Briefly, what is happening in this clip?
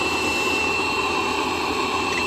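Pressure washer motor running with a steady high whine over a rushing hiss.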